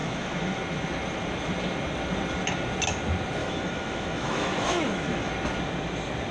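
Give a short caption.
Large Mazak manual lathe running, its spindle turning a big stainless steel workpiece, with a steady machine hum.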